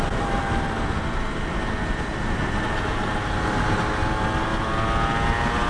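Honda NSR250R MC21's two-stroke 90° V-twin engine running while the bike is ridden on the road. Its note eases slightly at first, then climbs again from about three and a half seconds in as the rider opens the throttle. Heavy wind rumble on the helmet-mounted microphone runs under it.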